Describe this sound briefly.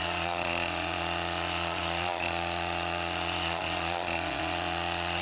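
STIHL 070 two-stroke chainsaw running at full throttle, ripping lengthwise through a coconut trunk to cut boards.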